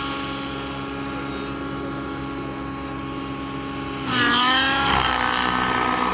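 Nitro-engined radio-controlled helicopter running, engine and rotor blades holding a steady pitch as it skims low over the ground. A little over four seconds in it gets louder and the pitch dips and then climbs as the helicopter pulls up and away.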